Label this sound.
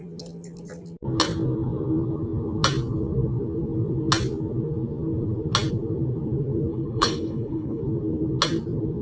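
metronome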